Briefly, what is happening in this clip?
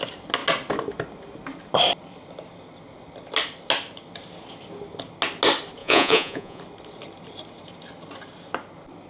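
3D-printed ABS plastic sign pieces clicking and knocking as they are handled and pressed together at their glued key joints: scattered sharp clicks.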